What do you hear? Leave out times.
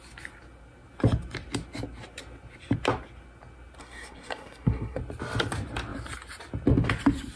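One-handed trigger bar clamps being ratcheted tight onto boards, with wood pieces handled and set down on the bench: a string of irregular clicks and knocks.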